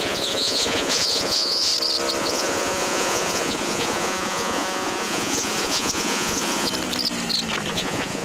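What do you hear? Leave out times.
Race-prepared 1977 Honda 125 twin's four-stroke parallel-twin engine heard onboard at speed, revving up and dropping back repeatedly as it changes gear, with wind rush.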